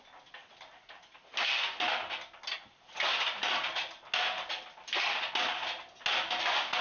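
Metal scraping and grinding as the top of a giant hexapod robot is swiveled back and forth on its large homemade central ball bearing, in a string of irregular strokes starting about a second in. The bearing is stiff and not yet fully greased; the builder suspects something is rubbing.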